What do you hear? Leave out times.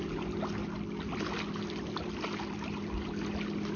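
Trickling water with wind buffeting the microphone.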